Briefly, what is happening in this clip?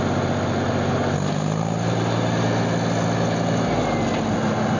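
Mahindra 265 DI tractor's three-cylinder diesel engine running hard as it tries to haul a loaded trolley out of deep mud. Its pitch rises and falls several times as the revs change.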